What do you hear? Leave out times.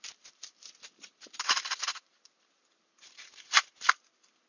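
Loose gravel stones rattling and crunching, handled and shifted around a plastic bucket.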